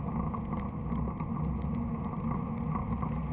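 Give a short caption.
Steady rush of airflow over the wing-mounted camera of a hang glider in flight at about 25 mph, with faint scattered ticks throughout.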